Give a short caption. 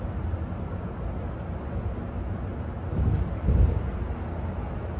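City bus driving at speed, heard from inside the cabin: a steady low rumble of drivetrain and road noise.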